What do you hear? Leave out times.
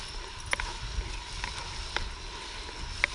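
Onions and spices frying in oil in a pan with freshly added ginger-garlic paste, a steady sizzle.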